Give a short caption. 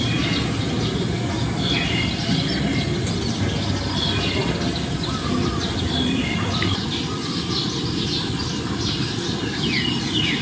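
Small birds chirping rapidly and repeatedly, in quick short notes, over a steady rushing background noise.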